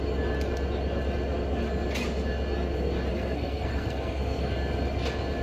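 Diesel engine of an EMD GT42ACL diesel-electric locomotive running steadily up close, a loud constant drone. Two brief sharp sounds about three seconds apart cut through it.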